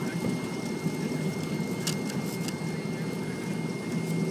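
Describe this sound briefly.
Cabin noise of a McDonnell Douglas MD-88 airliner on its takeoff roll and initial climb, its rear-mounted Pratt & Whitney JT8D turbofans at takeoff power: a loud, steady low rumble with a thin steady high whine over it.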